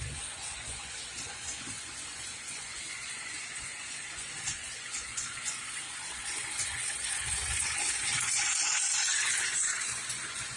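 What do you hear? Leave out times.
Toy train running on its track.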